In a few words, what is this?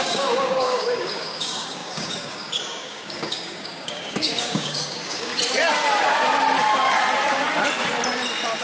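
basketball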